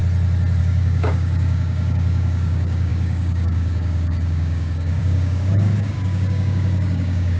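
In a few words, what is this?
car engine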